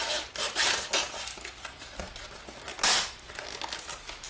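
Kitchen knife stabbing and working at stubborn product packaging. There are a few scraping, crackling strokes in the first second and a half, then one loud, sharp stab about three seconds in.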